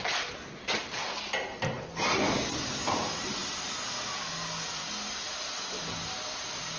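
A few knocks and clatters, then a steady hiss of air through the truck's airbag (air-ride) suspension for about five seconds as the ride height changes. The hiss cuts off suddenly near the end.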